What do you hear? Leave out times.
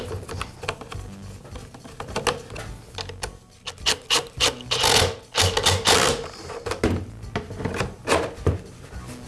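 Clicks and scrapes of plastic blower housing parts being handled and screwed together.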